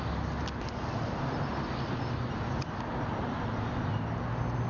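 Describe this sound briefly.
Diesel engine of heavy demolition equipment running steadily.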